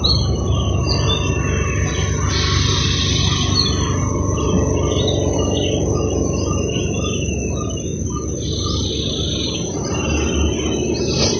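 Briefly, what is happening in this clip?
Outdoor garden ambience: birds chirping now and then over a steady high-pitched whine.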